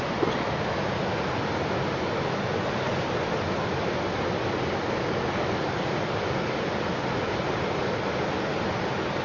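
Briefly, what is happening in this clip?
A backcountry river rushing over its stony bed, a steady, even water noise.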